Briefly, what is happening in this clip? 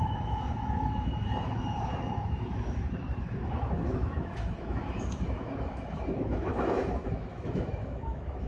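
Electric commuter train running along the rails, heard from the driver's cab, with a steady low rumble.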